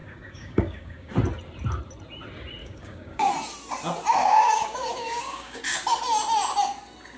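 A few soft thumps, then from about halfway a baby laughing again and again.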